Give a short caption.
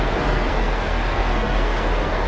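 Steady railway station ambience inside a large train shed: a continuous low rumble from trains standing at the platforms, with a faint steady hum.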